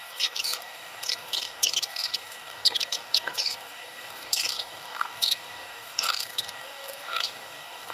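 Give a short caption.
Irregular short clicks, taps and rustles of small plastic things being handled: a plastic funnel and bottle, and packets of coloured sand, as sand is poured into a small sand-art bottle.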